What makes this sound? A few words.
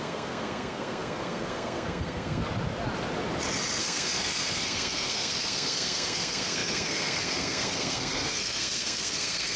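RC car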